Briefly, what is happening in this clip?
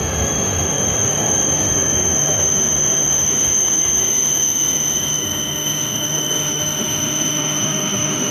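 A train at a station platform.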